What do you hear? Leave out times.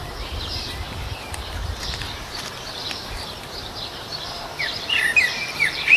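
Small songbirds chirping and twittering in three short bursts of quick, high chirps, with quieter background between them.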